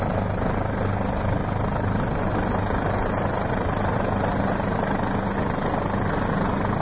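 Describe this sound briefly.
Rescue helicopter hovering close overhead, its rotor and engines running steadily.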